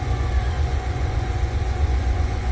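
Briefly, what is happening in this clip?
Diesel locomotive rumbling steadily.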